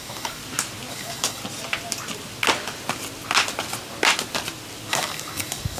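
A few light clicks and taps, the loudest four in the middle, from dishes shifting on carried trays and footsteps on tile.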